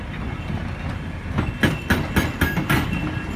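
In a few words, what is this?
hydraulic breaker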